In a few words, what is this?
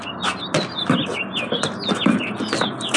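basketball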